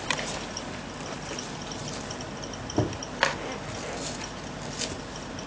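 Ferret kits and an adult ferret moving about among plastic ball-pit balls, a blanket and wood pellets: soft rustling with a few scattered sharp clicks and a dull knock about two and a half seconds in.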